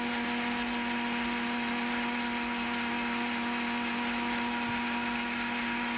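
Electric mixer grinder running at a steady speed with a small jar, blending egg and oil into mayonnaise: a constant motor hum with a whirring hiss.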